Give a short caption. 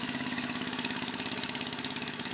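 Engine of a mud boat tiller running steadily while it plows a flooded rice paddy.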